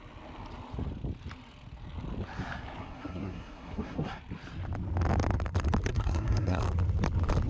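Mountain bike descending a dry dirt trail: tyres rumbling over rough ground and the bike knocking and rattling over bumps, with wind buffeting the microphone. The rumble grows much louder from about five seconds in.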